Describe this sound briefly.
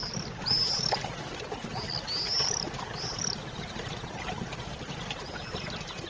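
Waterfall rushing steadily.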